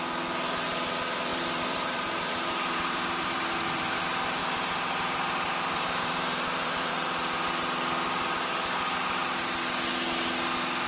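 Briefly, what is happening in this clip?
Steady drone of a single-engine light training aircraft's piston engine and propeller in cruise-climb, heard from inside the cabin, with a constant hum over airflow noise.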